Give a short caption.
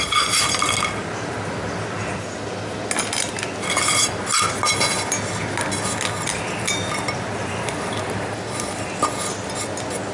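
Metal spoon clinking against a stainless steel lunch box as potato fry cubes are spooned in: about a dozen scattered, short ringing clinks.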